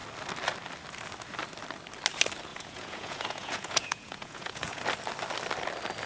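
A large sheet of paper rustling and crackling as it is handled and pressed against a pine trunk, with a few sharp crinkles, the loudest about two and a half seconds in.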